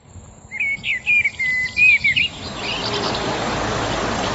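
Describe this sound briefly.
Small songbirds chirping and singing in quick, sliding phrases, faint.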